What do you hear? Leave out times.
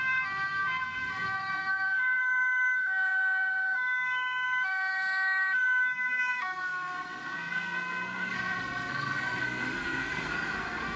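Ambulance two-tone siren, stepping back and forth between a high and a low tone.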